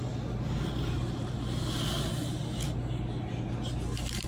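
Light clicks of a plastic transforming-robot figure's parts being handled: one just before three seconds in and a quick run of several near the end, over a steady low hum.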